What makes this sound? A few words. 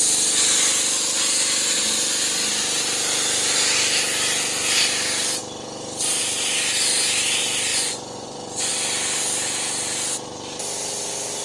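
spray gun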